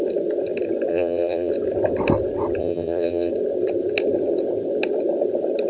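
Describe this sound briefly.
Underwater ambience picked up by a submerged camera microphone.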